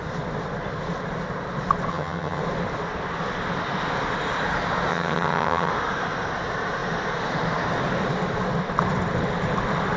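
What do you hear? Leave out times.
Road traffic noise and wind on a bicycle camera's microphone while riding among cars and vans.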